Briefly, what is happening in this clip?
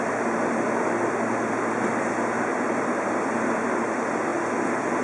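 Seibu 20000 series electric train standing at the platform, its onboard equipment giving a steady rushing hum with a few faint steady tones underneath.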